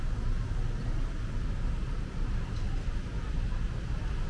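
Busy city street ambience: a steady low rumble of road traffic.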